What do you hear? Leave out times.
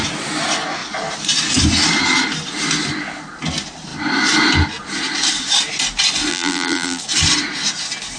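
Hard plastic model-kit parts being handled.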